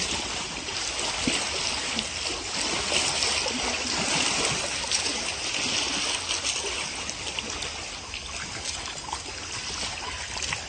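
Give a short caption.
Small waves lapping and splashing faintly against boulders at a lake's edge, a continuous, gently swelling and ebbing wash of water.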